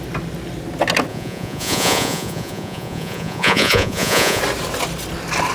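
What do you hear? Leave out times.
Metal clanks and rattles from hands-on work at a pickup truck's rear trailer hitch, coming in several short clusters with pauses between.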